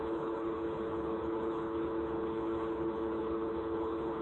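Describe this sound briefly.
Cummins ISL diesel engine of a 2007 Gillig Low Floor transit bus, heard from inside the passenger cabin: a steady, unchanging tonal drone that holds one pitch throughout. It is the engine's funky sound, the sign of a fault that needed repair.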